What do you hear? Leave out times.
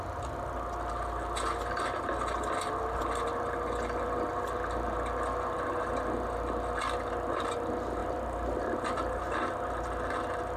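Electric mobility scooter running: a steady motor whine made of two held tones, with scattered knocks and rattles.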